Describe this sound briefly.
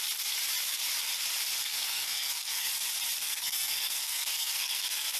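Bacon sizzling on a hot flat-top griddle: a steady frying hiss with scattered pops and crackles.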